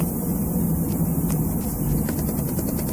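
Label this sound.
wristwatch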